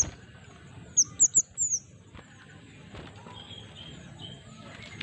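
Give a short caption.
Small minivet (sepah kecil) calling.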